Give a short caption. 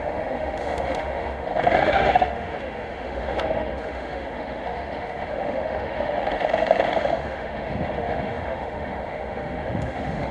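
A pair of Class 37 diesel-electric locomotives, English Electric 12CSVT V12 engines, idling steadily while standing.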